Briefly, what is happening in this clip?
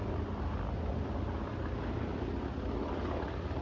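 B-17G Flying Fortress's four Wright R-1820 Cyclone radial engines running as the bomber taxis.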